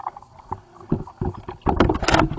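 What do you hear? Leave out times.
Underwater sound in a swimming pool as a diver moves along the wall.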